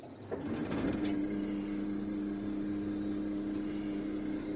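Dump truck idling while its air-brake pressure builds. About half a second in, the cab's air-conditioning blower comes on and settles into a steady two-tone hum over the engine.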